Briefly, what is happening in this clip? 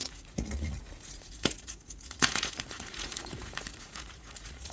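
Blocks of dyed gym chalk being crushed and crumbled, making a run of irregular crunches and crackles with louder clusters now and then.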